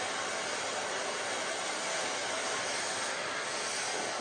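Air-acetylene Turbo Torch flame burning steadily against a copper pipe fitting, heating the joint for silver brazing. A short click comes right at the end.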